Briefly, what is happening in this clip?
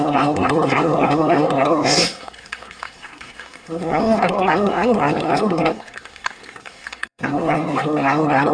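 Domestic cat growling with its head in its food bowl: four long, low growls with short pauses between them.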